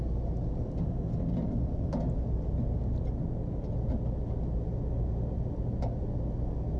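A steady low mechanical rumble and hum, like a running engine or motor, with a few light knocks and clicks as the RV water heater's outer access door is fitted back on and pressed shut.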